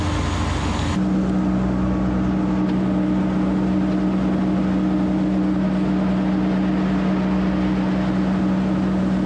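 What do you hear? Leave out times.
Tractor-driven forage blower running steadily while filling the silo with chopped alfalfa.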